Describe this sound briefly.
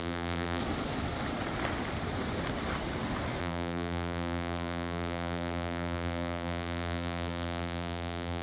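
A steady rushing noise with no distinct events. Its high hiss changes abruptly several times, as if the recording cuts between takes.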